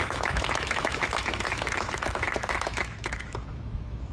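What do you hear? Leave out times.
Outdoor audience applauding.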